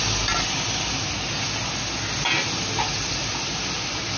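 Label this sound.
frying food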